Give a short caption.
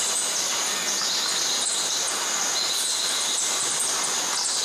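Amazonian rainforest insect chorus.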